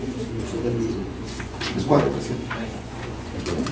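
Low murmured talk among several people around a meeting table, quieter than the main speaker's voice, with a few brief soft rustles.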